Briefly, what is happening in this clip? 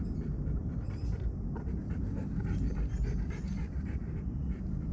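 Rottweiler panting steadily with its mouth open.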